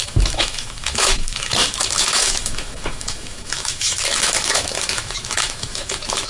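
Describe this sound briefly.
Foil-plastic wrapper of a trading card pack crinkling and tearing as it is ripped open.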